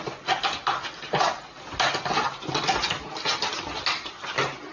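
A run of irregular clattering knocks and rattles, several a second: a cat flap banging as a cat dives through it.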